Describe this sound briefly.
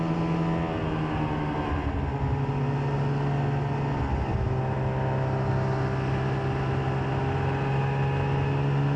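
Snowmobile engine running steadily under way, a loud droning note.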